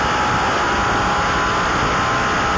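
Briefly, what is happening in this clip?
Onboard sound of a racing motorcycle at speed on a circuit: the engine running hard under heavy wind rush on the microphone.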